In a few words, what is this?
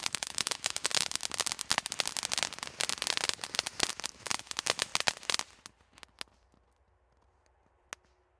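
firework fountain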